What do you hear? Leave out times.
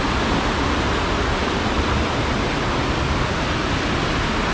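Steady rushing of a small waterfall pouring over a rock ledge, together with the creek running over rocks below it.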